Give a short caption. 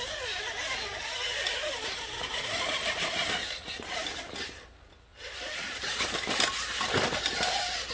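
Electric drivetrain of a 1/8-scale custom rock crawler RC car whining under load as it crawls over rocks, the gear whine rising and falling in pitch with the throttle.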